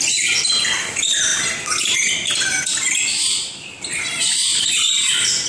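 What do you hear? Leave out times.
Several birds chirping and calling over one another in an aviary: a busy, high-pitched chorus of short repeated calls.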